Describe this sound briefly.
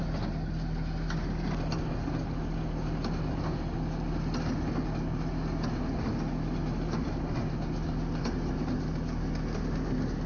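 Massey Ferguson MF 254S tractor engine running steadily under load, driving a Welger WSA 350 low-pressure baler through the PTO as it picks up and bales hay.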